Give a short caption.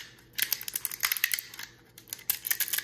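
3D-printed plastic support material snapping and crackling as it is broken away from the print by hand.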